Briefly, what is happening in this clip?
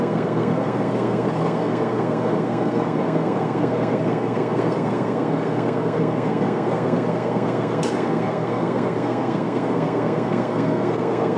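Scissors cutting through trampoline cloth.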